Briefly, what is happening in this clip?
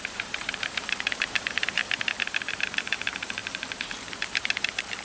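White storks clattering their bills: a fast, rattling run of wooden-sounding clacks in two long bouts.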